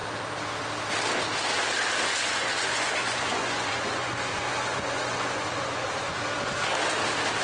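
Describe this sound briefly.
Komatsu PC360 hydraulic excavator running steadily as its bucket tears into a wood-frame house, with splintering wood and crunching debris that get louder in three spells.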